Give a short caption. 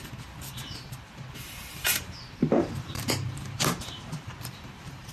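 Handling noises from a disassembled, corroded phone: short clicks, scrapes and crackles of its metal casing and parts under gloved hands, in a few brief clusters with quiet stretches between.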